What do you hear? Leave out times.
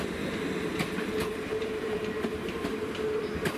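Great Western Railway Hitachi intercity train running along the platform with a steady rumble and whine.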